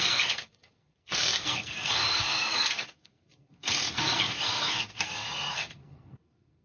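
Power tool driving a socket on a long extension, spinning 17 mm nuts off an engine mount in three runs. Its motor whine rises and falls in pitch. The first run ends about half a second in, the next lasts nearly two seconds, and the last stops about six and a half seconds in.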